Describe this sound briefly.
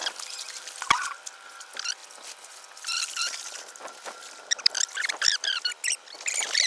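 Small birds chirping and twittering.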